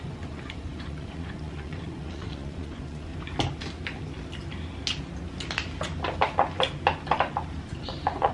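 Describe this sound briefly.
Close-up chewing and wet mouth smacks of someone eating seafood dipped in sauce.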